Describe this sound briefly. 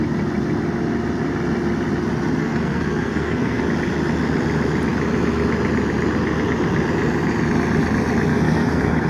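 Mini excavator's diesel engine running steadily.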